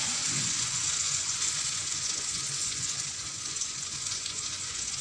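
Egg batter sizzling in hot oil on a flat iron tawa: a steady frying hiss that slowly dies down.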